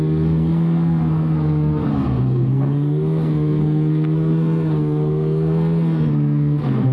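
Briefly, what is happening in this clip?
1999 Polaris trail snowmobile's two-stroke engine running at a steady cruising pitch under way.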